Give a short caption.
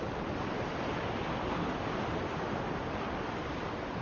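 Ocean surf breaking and washing over the rocks, a steady rush of churning seawater, with wind buffeting the microphone.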